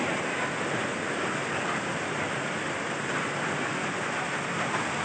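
Muddy floodwater rushing fast across flooded ground: a steady, even rush of water.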